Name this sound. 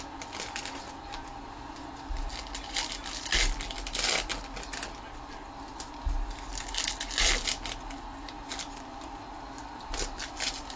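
card pack wrapper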